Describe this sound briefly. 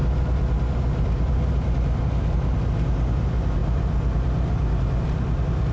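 Steady low drone of a loaded tractor-trailer's diesel engine and tyre noise, heard inside the cab while cruising on the highway.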